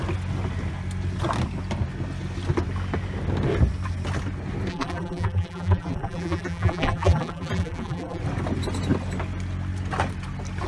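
A boat's engine idles with a steady low hum. Short splashes and knocks come now and then, the sharpest about three and a half seconds in and near the end.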